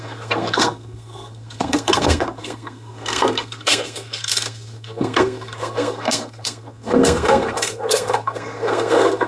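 Irregular plastic clicks, knocks and scraping from the UPS's plastic front panel being handled and worked apart by hand, over a steady low hum.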